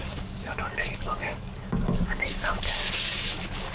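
Soft whispering and close-microphone handling sounds from gloved hands, with a sharp click about halfway through and a brief rustling hiss shortly after.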